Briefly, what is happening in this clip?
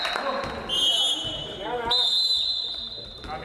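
Live basketball game sound in an echoing sports hall: a basketball bouncing on the wooden court, short high squeaks of sneakers on the floor, and players' voices calling out.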